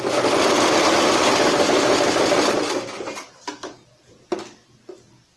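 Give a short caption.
Domestic electric sewing machine stitching a seam through fabric in stop-start runs.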